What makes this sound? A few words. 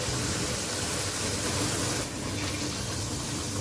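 simmering curry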